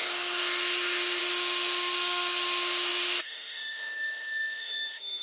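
Makita RP2301FC plunge router with a half-inch core box bit cutting a groove in MDF: a steady motor whine over loud cutting noise. About three and a half seconds in, the cutting noise cuts off suddenly and a quieter, steadier sound carries on.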